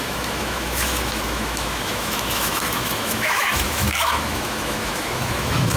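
Zipper of a small round earphone case pulled shut in two quick strokes, about three and a half seconds in. Near the end comes a dull thump, the loudest sound.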